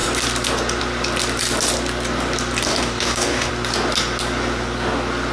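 Irregular small crackles and clicks of a plastic candy wrapper being handled and opened, over a steady low hum.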